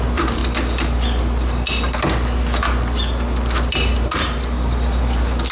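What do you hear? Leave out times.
Hand screwdriver backing out the screws of an old doorknob, with irregular small metallic clicks and clinks as the screws turn and the knob's metal parts are handled and pulled apart.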